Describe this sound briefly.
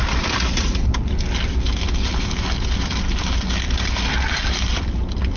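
Paper bag and burger wrapper rustling and crinkling as a Whopper is pulled from the bag and unwrapped, with many small crackles, over a steady low hum.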